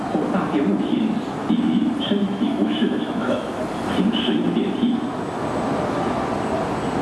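An MRT train running on an elevated track as it approaches, heard alongside continuous voices of people talking nearby.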